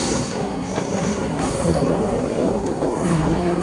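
Electric train passing on the elevated tracks overhead, a loud steady rumble of wheels on rail: a tremendous noise.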